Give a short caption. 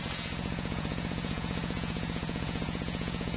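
Homemade table circular saw ripping a soft waru-wood board into battens.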